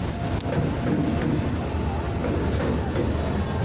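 Train wheels squealing against the rails as a freight train rolls slowly through a street level crossing: a steady high-pitched squeal over a continuous rumble of the wagons.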